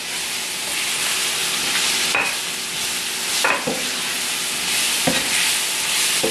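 Chopped carrot, bell pepper and onion sizzling in oil in a nonstick frying pan, with a steady hiss. A spatula stirs them, scraping and knocking against the pan a few times.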